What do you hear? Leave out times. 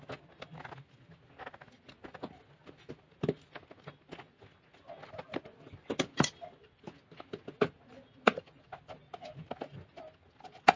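Small knife blade cutting and scraping around the rim of a plastic putty tub's lid: irregular clicks, scrapes and sharp snaps of hard plastic.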